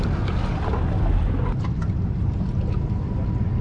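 Steady low rumble of a boat at sea: a bank of four Yamaha 300 outboards idling, with wind buffeting the microphone.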